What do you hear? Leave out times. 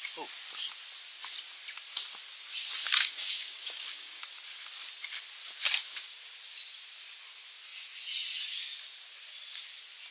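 Rainforest insect chorus: a steady high-pitched insect drone, with scattered short chirps and a few faint clicks.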